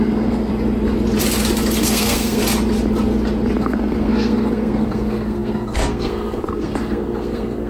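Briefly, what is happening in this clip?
A cat licking out a small food cup on a laminate floor, with irregular light clicks and scrapes as its tongue and nose work the cup along, over a steady low hum.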